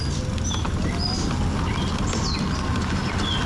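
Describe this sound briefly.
Wind rushing over the microphone of a fast-moving electric bike, with a faint whine from its QS205 hub motor rising slowly in pitch as the bike accelerates.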